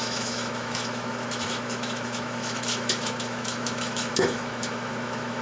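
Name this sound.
watch battery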